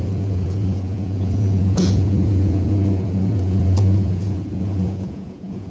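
Tarot cards being shuffled and handled by hand, with two sharp card snaps about two and four seconds in, over a steady low hum.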